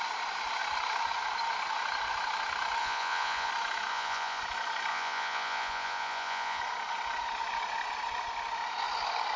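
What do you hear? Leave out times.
A tractor's diesel engine running steadily under load, with a constant metallic rattle and clatter from the machinery.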